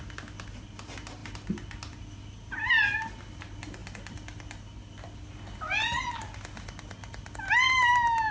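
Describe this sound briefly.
Domestic cat meowing over and over.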